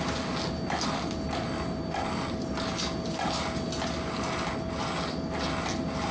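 Small battery motor of a motorized cat toy whirring faintly and steadily under its fabric cover, with a few sharp clicks and light ticks.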